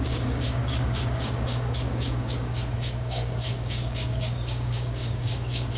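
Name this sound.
razor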